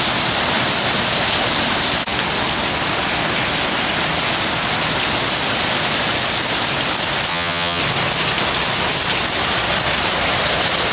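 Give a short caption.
Torrential rain pouring down onto a flooded street, a loud steady hiss.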